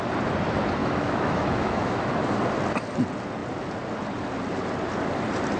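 Steady rushing wash of a passing Great Lakes bulk freighter, the Cuyahoga: water breaking along its bow wave over a faint low hum from the ship, with wind on the microphone. A brief low bump about two and a half seconds in.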